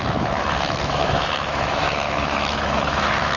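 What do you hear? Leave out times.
Helibras AS350B3 Ecureuil helicopter's single turboshaft and main rotor running steadily as it flies low nearby, with a thin high turbine whine over the rotor noise.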